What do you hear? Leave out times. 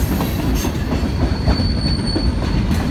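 Freight train cars rolling past with a steady rumble and repeated wheel clicks over the rail joints.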